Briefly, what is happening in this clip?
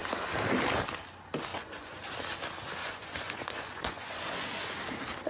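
Plastic tablecloth and newspaper stuffing rustling and crinkling as a needle is poked through and string is drawn in and out in a running stitch. Soft rasps come with a few sharp clicks.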